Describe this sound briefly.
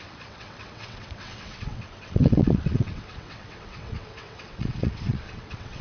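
Folding knife blade shaving thin feather curls from a peeled wooden stick.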